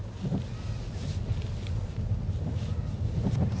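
Low, steady rumble inside the cabin of a Genesis G80 Electrified electric saloon pulling away slowly on a wet road: tyre and road noise, with no engine sound.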